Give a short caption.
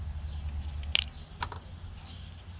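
Scattered sharp clicks and snips from a small hand-held wire stripper and cutter as cable insulation is stripped and tubing is cut, about six in all.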